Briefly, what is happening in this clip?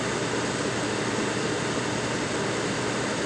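Steady rushing air noise of a fan or blower running on the workbench, with a faint low hum.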